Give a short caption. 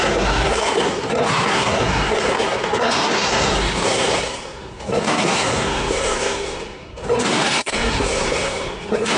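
Tube ice rushing and clattering through the stainless-steel hoppers and discharge funnel of a multihead weighing machine.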